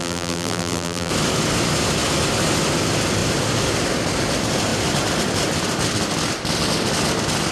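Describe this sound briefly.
Fireworks going off from the street, shooting up green and red sparks: a loud, unbroken rush of dense crackling.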